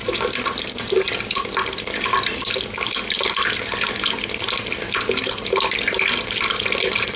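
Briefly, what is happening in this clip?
Thin stream of water from a kitchen faucet running into a stainless steel sink, a steady trickle with many small irregular splashes and drips.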